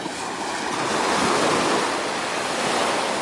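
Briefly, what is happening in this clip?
Small surf breaking on a sandy beach and washing up the shore.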